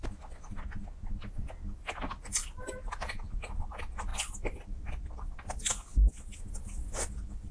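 Close-miked chewing and lip-smacking of a soft cream-filled sponge cake, with many short, irregular mouth clicks and smacks.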